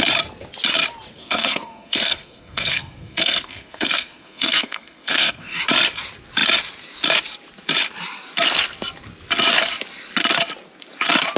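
A digging tool striking the ground again and again, about two sharp knocks a second with a gritty clink, digging a hole down to a metal detector target.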